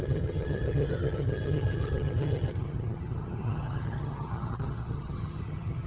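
Royal Enfield Classic 350's single-cylinder engine running at low revs with a quick, even beat. About two and a half seconds in it cuts off abruptly to steady roadside traffic noise.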